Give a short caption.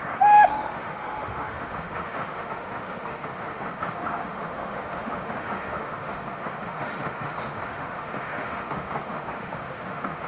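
Steam train passing at a distance: SR Schools Class three-cylinder 4-4-0 locomotive and its coaches running along the line with a steady, even running noise.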